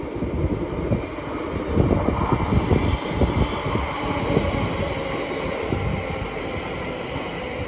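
Electric passenger train moving at the platform: a steady rumble of wheels on the rails that grows louder about two seconds in.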